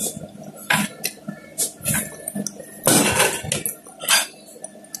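Metal cutlery clinking and scraping against a ceramic plate in short, scattered knocks, with one louder clunk about three seconds in.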